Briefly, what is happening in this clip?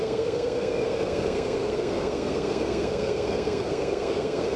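The VL Viima II biplane's Siemens-Halske Sh 14A seven-cylinder radial engine running steadily in cruise, with its propeller. Heavy airflow rushes over the wingtip-mounted microphone as one even, unchanging drone.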